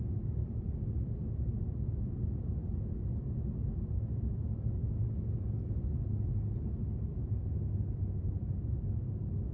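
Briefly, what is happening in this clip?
Steady low rumble inside the cabin of an Airbus A350-900 descending on approach: engine and airflow noise heard through the fuselage, from a seat over the wing.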